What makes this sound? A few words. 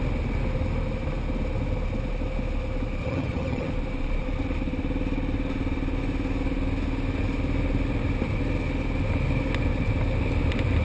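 motorcycle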